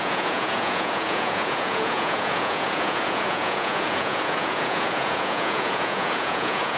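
Heavy rain pouring down: a steady, even hiss that does not let up.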